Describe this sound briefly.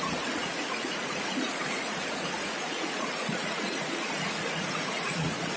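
Steady rushing water noise.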